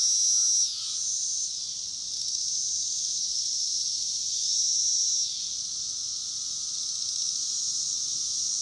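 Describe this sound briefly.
Chorus of 17-year periodical cicadas, a dense, steady, high-pitched hiss from many singing insects.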